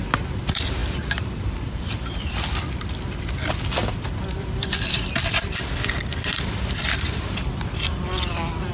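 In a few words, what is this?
sticks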